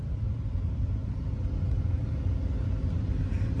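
Lamborghini Huracán's V10 engine running at low speed, a steady low rumble heard from inside the cabin.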